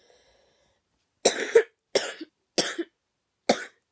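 A young boy coughing with a cold: a run of about five short, harsh coughs, starting about one and a half seconds in.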